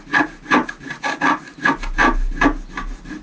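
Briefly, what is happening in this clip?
Wooden scratch stick scraping the black coating off scratch-art paper in quick short strokes.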